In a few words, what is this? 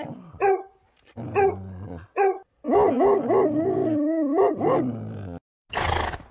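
farm animals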